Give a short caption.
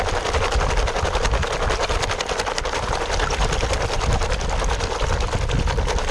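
Wild oysters swished in a plastic bucket of seawater to wash the mud off: a fast, dense rattle of shells knocking against each other and the bucket.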